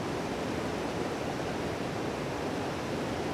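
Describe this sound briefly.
Fast mountain river rushing over boulders: a steady, unbroken white-water noise.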